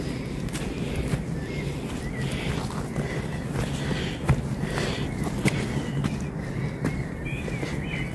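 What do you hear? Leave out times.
Footsteps on rock and grass, scattered irregular steps and scuffs over a steady low background noise.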